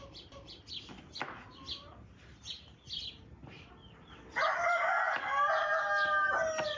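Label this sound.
chicken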